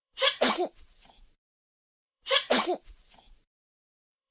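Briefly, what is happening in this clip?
A baby sneezing.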